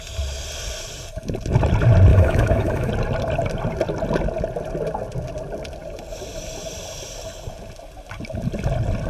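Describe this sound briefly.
Scuba diver's regulator breathing, heard underwater: exhaled bubbles gurgle and rush out in a swell a few times, with short hisses of inhalation between, over a steady underwater wash.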